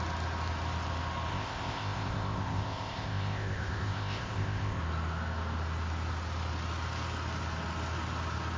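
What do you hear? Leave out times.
Bobcat 873 skid steer's diesel engine running steadily while it works an EZ Mow 72-inch brush cutter through grass and undergrowth: a deep, even hum with a thin, steady whine over it.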